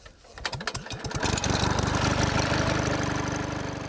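An engine starting: a burst of rapid clatter, then it catches about one and a half seconds in and runs with a fast, even pulse, tapering off near the end.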